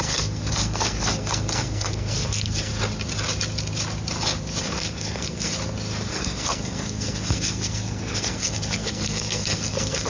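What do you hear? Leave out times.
Hands working a gritty lime-mortar mix in a fired clay pot, a run of small crunching, scraping clicks.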